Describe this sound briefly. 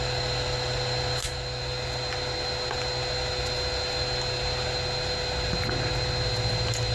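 Steady electrical hum and hiss with a faint high tone, broken by scattered sharp clicks and taps of a prying tool and card against a Nokia 7.2's back cover.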